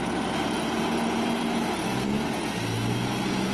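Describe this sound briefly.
Off-road 4x4's engine running under load as it winches up a muddy slope, its pitch dipping and recovering several times.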